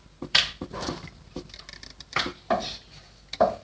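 A spatula pressing a thin roti on a nonstick tawa: about five faint, short scrapes and taps, spread out with quiet between them.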